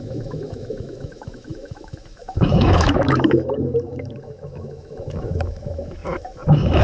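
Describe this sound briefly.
Underwater sound.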